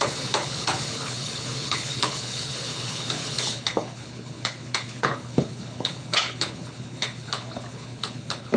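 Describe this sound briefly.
Mitred hardwood frame boards being handled and fitted together: irregular light knocks, taps and scrapes of wood on wood, over a steady low hum.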